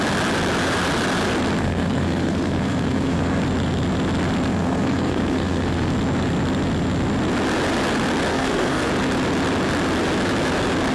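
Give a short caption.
Light propeller plane's engine droning steadily, heard inside the cabin as a loud, continuous low hum under a rushing noise.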